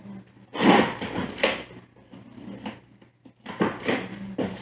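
Cardboard shipping boxes being handled and the top one worked open: knocks, scraping and rustling of cardboard, the loudest knock about a second in.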